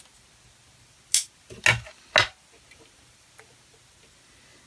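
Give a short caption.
Hands working scrapbook materials on a craft table.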